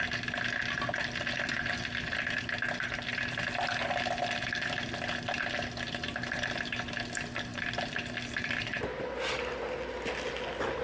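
Chicken pieces deep-frying in oil in a deep pot: a dense, steady sizzling crackle, with chopsticks tapping and scraping in a stainless-steel tray. About eight and a half seconds in it cuts suddenly to a quieter, steady hum.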